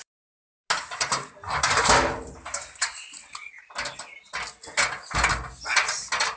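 Key and lock rattling on a metal door, with many short clicks and clatters, starting about half a second in after a moment of silence, with wind buffeting the microphone now and then.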